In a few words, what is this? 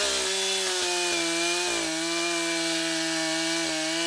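chainsaw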